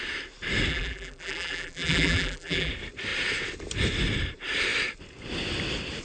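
A person breathing hard from exertion: quick, heavy breaths in and out, about two a second.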